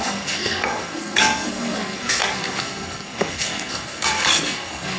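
A utensil stirring pancake batter in a glass bowl, with several irregular knocks and clinks against the glass.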